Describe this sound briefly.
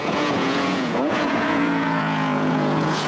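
Porsche 996 GT3 RS and RSR race cars' 3.6-litre flat-six engines at high revs, heard over several passes. The pitch climbs, drops at each gearshift and climbs again, and falls in steps as the cars downshift for corners.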